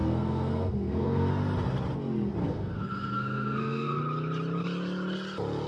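Car engines revving and climbing in pitch under hard acceleration, broken by several abrupt cuts. From about two and a half seconds in, a third-generation Chevrolet Corvette's V8 revs over a steady tire squeal as its rear tires spin and smoke on launch.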